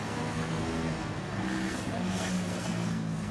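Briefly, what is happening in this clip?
Road traffic running past steadily.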